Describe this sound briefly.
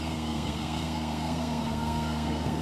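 John Deere 2653A trim mower's Yanmar diesel engine running steadily under the moving mower.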